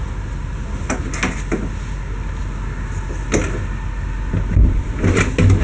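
Light clicks, then two heavy low thumps about a second apart near the end with clatter between them, over a steady low hum: footsteps and camera handling noise as someone walks through a travel trailer's interior.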